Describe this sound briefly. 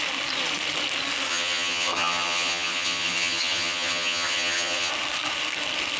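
A steady, high insect buzz from the surrounding forest. Over it come sharp clicks and smacks of close-up eating: chewing and tearing at grilled pork ribs.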